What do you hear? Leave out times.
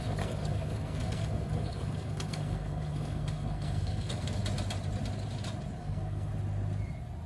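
Diesel engines of a crawler bulldozer and a dump truck running, the engine note shifting in pitch as the machines work and easing off briefly a few times.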